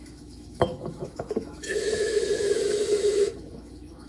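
Reddi-wip aerosol can of whipped cream spraying into a glass jar: a few clicks and knocks from handling the can about a second in, then a steady hissing spray of nearly two seconds that cuts off suddenly.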